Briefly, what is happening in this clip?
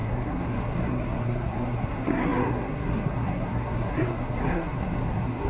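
Yorkster 500 oscillating rug finisher running steadily with a hum as its towel-padded base works over an area rug.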